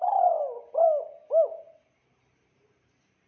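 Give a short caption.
Javanese spotted dove cooing.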